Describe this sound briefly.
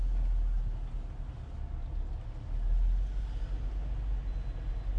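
Car engine and road rumble heard from inside the cabin as the car rolls slowly forward.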